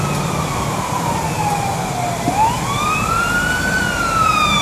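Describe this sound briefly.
Emergency vehicle siren wailing in slow rising and falling sweeps, getting louder.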